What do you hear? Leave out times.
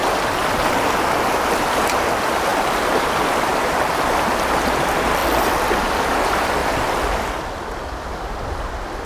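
River water rushing over rapids in a steady roar.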